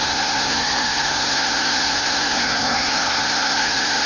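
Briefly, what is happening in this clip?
GEPRC Cinelog 35 cinewhoop's brushless motors and ducted propellers whining, heard from the onboard camera.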